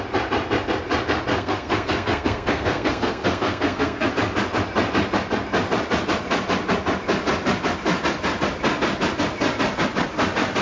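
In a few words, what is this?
steam locomotive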